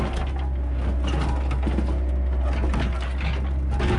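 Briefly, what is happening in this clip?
An excavator's diesel engine runs steadily while its bucket and thumb crush and tear the rusted cab of a pickup truck, with constant irregular crunching, cracking and breaking of sheet metal and windshield glass.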